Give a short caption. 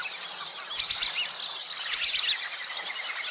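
A flock of whistling ducks calling: many high, clear whistles overlapping in a dense chorus.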